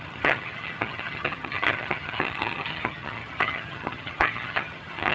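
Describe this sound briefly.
Steady hiss and hum of an old film soundtrack, with a handful of sharp knocks and clicks at irregular moments.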